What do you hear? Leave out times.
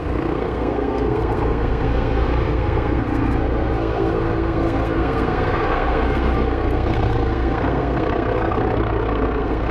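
Attack helicopter flying a display pass, its rotor and turbine engines running in a steady, continuous drone.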